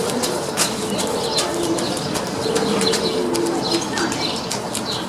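Barn swallow singing: a fast twittering run of short high chirps broken by many dry, sharp clicks.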